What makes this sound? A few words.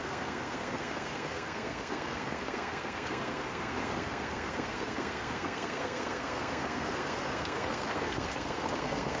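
rain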